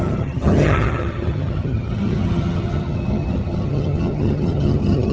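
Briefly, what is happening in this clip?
Turbocharged C6 Corvette's V8 running at low speed as the car rolls by.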